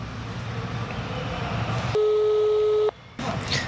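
A mobile phone call ringing out: a single steady ring-back tone lasting about a second, starting about two seconds in and cutting off sharply. Before it there is a steady low background hum.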